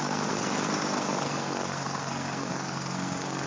Sports airplane starting and landing
Kirchheim, Germany, 19 March 2014